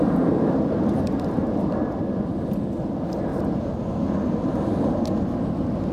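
Steady low rumble of outdoor background noise, even throughout, with no distinct events.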